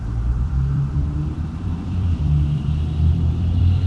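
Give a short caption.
Low engine rumble of a motor vehicle passing close by, heard from inside a parked car.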